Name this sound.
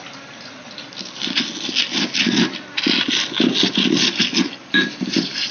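mortar and pestle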